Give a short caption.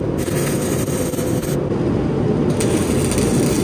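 Flux-core MIG welding arc crackling and sputtering as short stitch welds are laid on thin steel. The arc starts and stops a few times.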